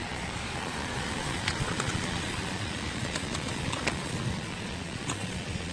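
Plastic-gloved hands mixing shredded fruit in a glass bowl: a scattered handful of sharp clicks and crinkles, starting a little under two seconds in, over a steady background hiss.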